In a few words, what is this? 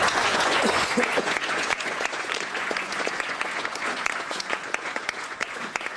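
audience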